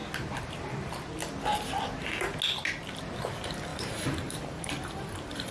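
Close-up chewing and mouth sounds of someone eating a sauced, chewy bite, with small wet smacks and clicks and one sharp click about two seconds in.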